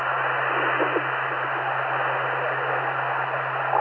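Police radio scanner static: a steady hiss with a low hum underneath, the sound of a channel held open by a keyed microphone.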